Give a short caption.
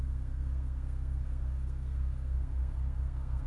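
Vehicle engine idling with a steady low hum.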